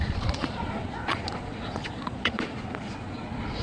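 Handling noises from hand-sewing a crocheted handle onto a bag ring with a needle: a few soft knocks at the start, a sharp click about a second in, and two quick clicks close together past the middle.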